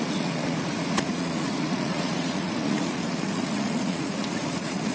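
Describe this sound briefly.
Steady engine and road noise heard from inside a moving double-decker bus: an even, low hum.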